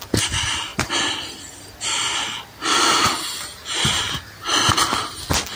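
Hard breathing, in hazy swells roughly once a second, with sharp snaps of footsteps on twigs and dry leaf litter.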